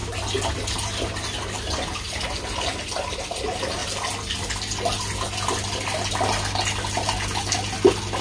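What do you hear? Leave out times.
Water trickling and dripping irregularly over a steady low hum.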